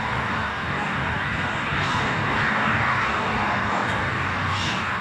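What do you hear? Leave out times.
Small birds chirping in short bursts several times, over a steady outdoor hiss and low hum.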